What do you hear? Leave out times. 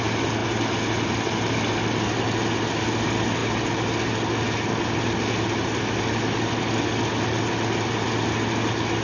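Window air conditioner running, a steady low mechanical hum that holds level throughout.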